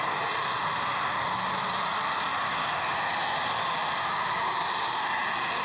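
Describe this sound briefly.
Twin turbofan engines of a MiG-29M2 fighter at full afterburner during its takeoff roll, a loud steady jet noise that holds without a break.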